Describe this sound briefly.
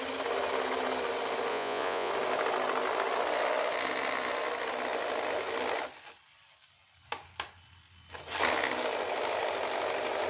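Corded electric drill converted to run on an 18-volt Makita battery, boring into a red brick.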